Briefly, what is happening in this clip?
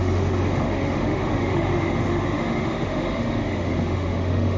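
JCB backhoe loader's diesel engine working under load, its pitch and level rising and falling as the machine works.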